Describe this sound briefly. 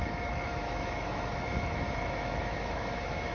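Ditch Witch RT115 Quad tracked tractor's diesel engine running steadily under load while its plow cuts into the turf and pulls in water pipe, with a steady whine over the engine.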